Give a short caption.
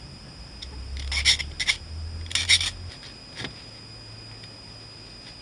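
A hand file scraping a small part in a couple of strokes, among clicks and light ticks of small parts and tools being handled.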